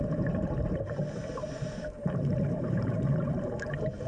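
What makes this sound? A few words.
scuba regulator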